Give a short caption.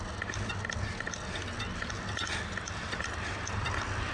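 Wind and road noise on an action camera riding along on a bicycle: a steady low rumble with scattered light ticks.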